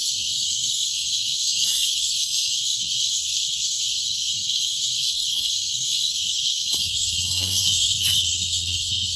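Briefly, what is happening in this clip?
Dense, steady, high-pitched insect chorus that drones on without a break.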